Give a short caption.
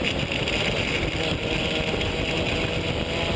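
Onboard sound of an open-wheel race car at speed: its engine note over a steady rush of wind in the open cockpit.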